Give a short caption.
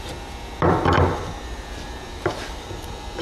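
Wooden-handled crossette forming tools being set down on a wooden workbench: a series of hard knocks and clacks.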